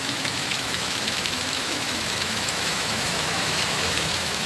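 Heavy rain falling on a wet road and pavement, a dense, steady hiss.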